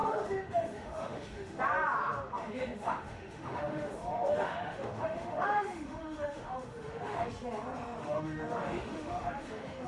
gelsenkirchen-horst, schlosstrasse - adria schänke